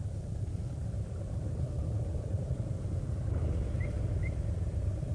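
Harley-Davidson motorcycle V-twin engines running at low revs with a steady, low sound. Two short, high chirps come a little after three and a half seconds in.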